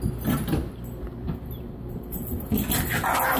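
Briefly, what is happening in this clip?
Dogs jumping and pawing at a wall in bursts, with claws scrabbling and knocking against it, mixed with dog whining.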